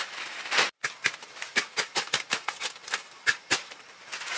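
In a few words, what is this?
impacts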